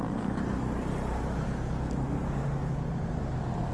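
Motorcycle engine running as the bike pulls away and rides along the road, a steady low drone under road noise.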